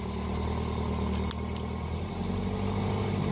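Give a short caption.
A car's engine running at low speed as its tyre rolls onto objects and crushes them, with sharp cracks, pops and crunches.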